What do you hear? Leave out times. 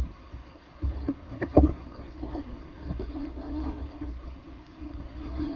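Handling noise as a freshly caught fish is landed and held up in an inflatable boat.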